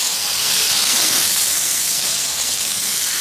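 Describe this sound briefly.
Garden hose spray hitting an air-conditioner condenser coil: a loud, steady hiss of water spattering on the metal fins as the clogged coil is washed clean.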